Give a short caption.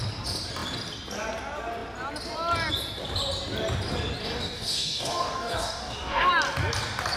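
Basketball game in a gym.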